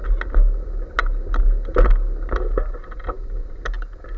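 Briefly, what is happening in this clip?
Bicycle ride heard through a bike-mounted action camera: a steady low rumble of wind and road vibration, with frequent irregular rattling clicks as the bike jolts over rough pavement.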